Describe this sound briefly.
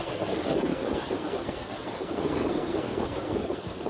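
Wind buffeting the microphone over the rush of water from a moving boat.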